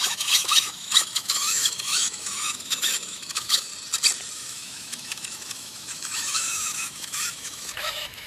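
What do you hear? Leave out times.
Electric motor and gears of an RC scale trail truck whining, rising and falling in pitch as the throttle changes, with scrapes and sharp clicks from the truck working over rough ground.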